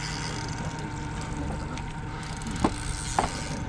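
Small 20 hp outboard motor running steadily at low trolling speed, a constant low hum. Two short sharp knocks come close together near the end.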